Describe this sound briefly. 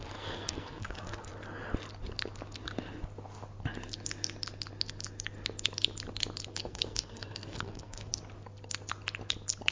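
ASMR mouth sounds made right against a fuzzy-windscreen microphone: rapid clicks and smacks from the mouth, coming in clusters with short lulls between them.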